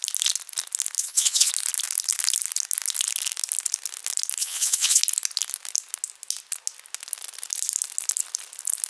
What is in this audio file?
Sound effects > Other
Water dripping [Pee dripping - Cum dripping]
We're seeking contributors!